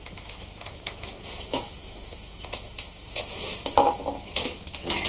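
Thin split pine strips rustling and scraping as a strip is pulled and worked through the woven rim of a basket, with scattered small clicks and crackles and a brief busier patch of scraping near the end.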